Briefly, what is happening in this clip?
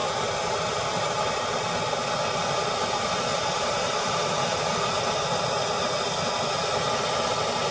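Handheld gas torch with a brass nozzle burning steadily: a loud, even hiss of the flame playing on a copper pipe joint, heating it for soldering.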